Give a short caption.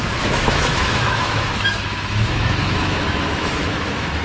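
Toyota FJ Cruiser's 4.0-litre V6 running at low revs as the 4x4 crawls past in low range, its tyres crunching over rock and gravel.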